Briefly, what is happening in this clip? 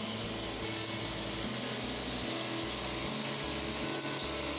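Purified water running steadily from the dispenser of a Rapids Type I lab water purification system, starting suddenly as the dispense button is pressed.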